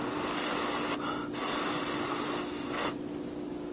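A man slurping at a forkful of instant ramen noodles: two long, hissing rushes of air, the second ending about three seconds in.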